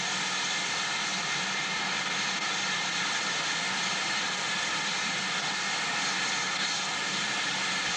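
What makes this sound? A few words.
steam locomotive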